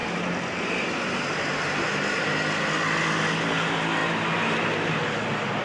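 A steady engine-like drone with an even hiss and a low hum that shifts slightly in pitch about two seconds in.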